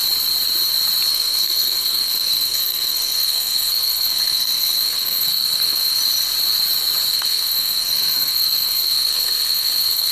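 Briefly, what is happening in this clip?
Steady chorus of night insects, crickets, a continuous high-pitched trill over a faint hiss.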